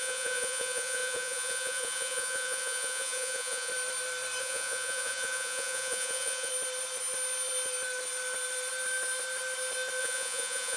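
Flex-shaft rotary tool running at a steady high-pitched whine, its small bit cutting into wood as the stars are engraved, with a rapid fine ticking from the bit on the wood.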